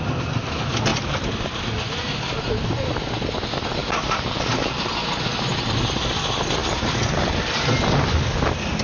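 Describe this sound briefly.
Steel roller coaster train running fast through its course, heard from on board: a loud, steady rumble of the wheels on the track mixed with wind on the microphone, with a few sharp clacks along the way.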